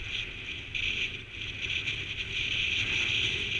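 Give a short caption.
Skis sliding and hissing over fresh snow on a downhill run, swelling and easing in waves, with wind rumbling on the microphone.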